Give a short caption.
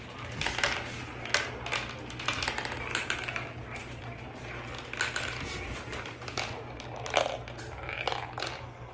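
Marbles rolling through a plastic marble run, clicking and rattling against the plastic track in quick, uneven bursts.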